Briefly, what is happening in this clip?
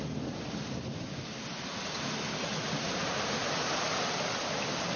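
Torrential rain pouring steadily onto a flooded street.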